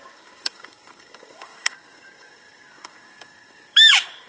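Bull elk bugling: a loud, short, high whistle about four seconds in that slides down in pitch, with a few light clicks before it.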